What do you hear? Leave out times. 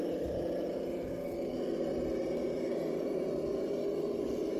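Electric motor and geared drivetrain of a Traxxas TRX-4 RC crawler truck whining as it creeps along, the pitch wavering up and down with the throttle.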